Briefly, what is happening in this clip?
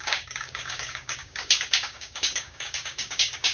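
Aerosol can of Rust-Oleum clear top coat in use, applied to seal a dyed surface before epoxy. Handling knocks first.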